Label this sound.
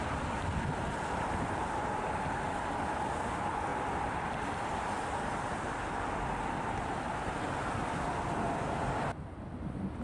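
traffic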